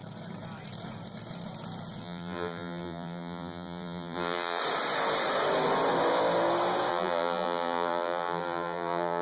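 Supercharged front-engine dragster idling on the starting line with a 1950s car alongside, with a short rev about two and a half seconds in. About four and a half seconds in both launch at full throttle: the sound jumps in loudness and the engine pitch glides as they run off down the drag strip.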